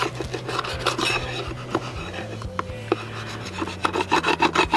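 A metal putty knife scrapes in quick repeated strokes over a plastic car bumper, shaving down hardened filler of crushed ramen noodles and adhesive to level it with the surface. The strokes thin out in the middle.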